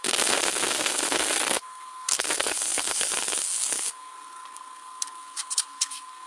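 Wire-feed (MIG) welder arc crackling in two bursts of about one and a half to two seconds each, laying welds on a steel bending-brake leaf. These are followed by a few short, light metal clicks.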